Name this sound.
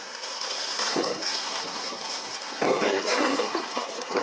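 storm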